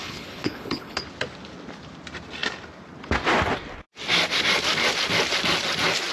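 Wood cracking and knocking during tree pruning: a few sharp snaps, then a heavy thud about three seconds in, followed by a run of dense crackling and rustling of branches.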